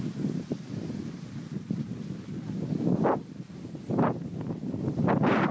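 Wind buffeting the microphone of a handheld recorder while skiing downhill: a steady low rush with several louder gusts about two and a half, three and a half and five seconds in.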